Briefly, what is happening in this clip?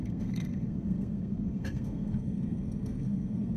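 Jet airliner cabin noise during the landing rollout: a steady low rumble of engines and wheels on the runway, easing off as the aircraft slows, with scattered small rattles in the cabin.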